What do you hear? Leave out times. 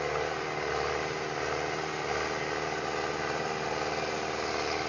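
Forestry skidder's diesel engine running steadily as it drags a bundle of logs on its cable.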